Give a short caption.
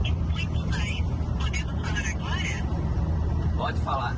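Steady low drone of a diesel truck's engine and road noise inside the cab while driving, with a voice coming and going over it.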